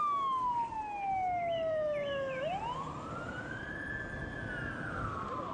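Fire engine siren wailing: a long tone that slides slowly down to a low pitch, then winds back up about two and a half seconds in and slowly falls again. Brief chirps sound over it about one and a half seconds in, and the siren cuts off shortly before the end.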